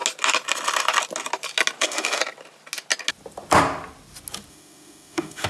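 Precision screwdriver backing screws out of a graphics card's metal back cover: a dense run of small metallic clicks and scrapes for about three seconds, then scattered clicks. One loud sharp knock about three and a half seconds in, and a few handling clicks near the end.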